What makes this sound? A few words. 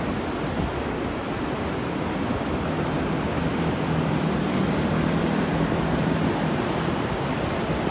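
storm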